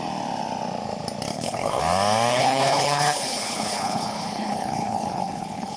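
Stihl 070 two-stroke chainsaw running. It revs up steeply about one and a half seconds in, holds at high speed for about a second and a half, then drops back suddenly to a lower, steady speed.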